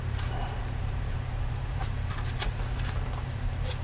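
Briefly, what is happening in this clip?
Light handling sounds of a plastic model truck cab being turned and pressed while blue masking tape is smoothed along it: a few scattered soft clicks and taps, over a steady low hum.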